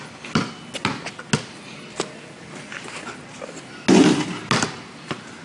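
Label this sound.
basketball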